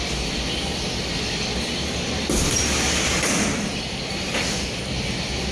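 Two punches landing on boxing gloves during sparring, about a second apart, over a steady hiss of gym background noise.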